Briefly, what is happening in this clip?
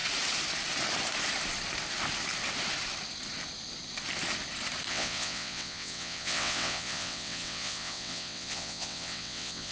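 Irregular rustling with scattered light clicks and knocks, over a faint steady high hiss.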